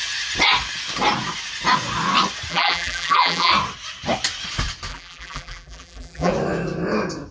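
Eight-week-old boxer puppy barking in a quick string of short, sharp barks, loudest about three seconds in, then one longer sound of about a second before it goes quiet.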